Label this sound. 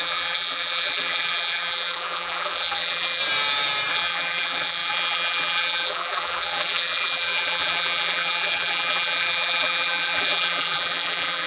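power tool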